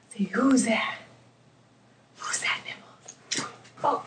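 A woman's soft, wordless voice: a drawn-out, wavering 'ooh' near the start, then a breathy whisper about two and a half seconds in, with a few faint clicks near the end.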